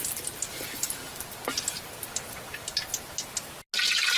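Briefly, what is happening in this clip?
Soybean oil heating in a wok over a wood fire, giving scattered crackles and pops that come more often as it gets hotter.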